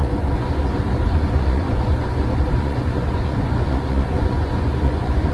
Recorded the air conditioner in our room while in Amman/Jordan last summer with HQ Recorder for iOS.
room, atmosphere, dormitory, ambiance, summer, air-conditioner, hot, cold, ambient, AC, weather, conditioner, dorm, field-recording, ambience, air, Amman, cool, Jordan